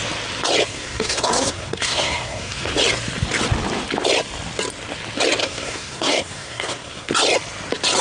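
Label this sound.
stirring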